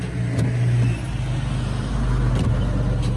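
Steady low mechanical hum, like an idling motor, with a few light knocks, the sharpest near the end.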